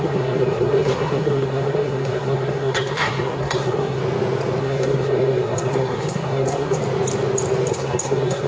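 Metal clinks and knocks of a clamp being fitted to hold an aluminum snowmobile chaincase cover down: a few knocks about three seconds in, then a quick run of light clicks near the end, over a steady low hum.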